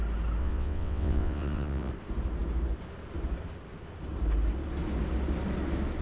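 Low rumble of the sailboat's inboard engine as it manoeuvres into a berth, dropping back about three seconds in and surging again about four and a half seconds in.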